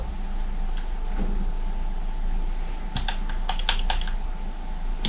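Laptop keyboard keys being pressed: a quiet stretch, then a handful of sharp key clicks about three seconds in, over a faint steady hum. A louder sound starts right at the end.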